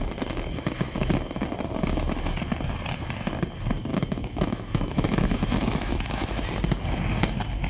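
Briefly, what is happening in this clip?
Fireworks display with many shells bursting at once: a dense, continuous stream of bangs and crackling with no break.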